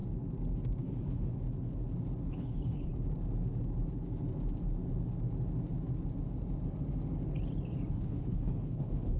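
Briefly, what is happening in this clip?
Steady road and engine noise of a car being driven.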